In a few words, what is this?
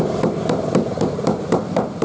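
mallet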